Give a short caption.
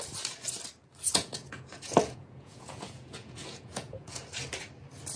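Handling noise from fitting a solderless clip connector to a COB LED strip: scattered sharp clicks and short rustles as pliers press the metal-and-plastic clip shut and the flexible strip is handled.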